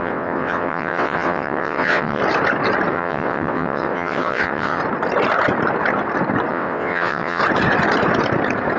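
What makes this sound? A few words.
wind noise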